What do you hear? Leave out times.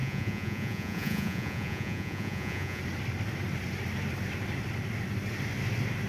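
Mahindra Bolero's diesel engine and road noise heard inside the cabin while driving down a hill road, a steady low rumble.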